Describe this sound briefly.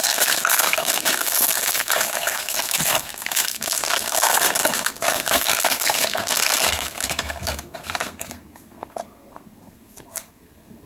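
Foil pouch of an SX-70 instant film pack being torn open and crinkled by hand.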